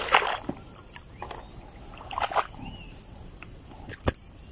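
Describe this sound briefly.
Jungle riverside ambience with a steady high-pitched insect drone.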